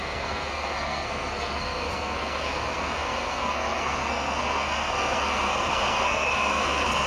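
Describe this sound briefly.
Two SNCF Class BB 67400 and BB 67300 diesel locomotives pulling away with a passenger train.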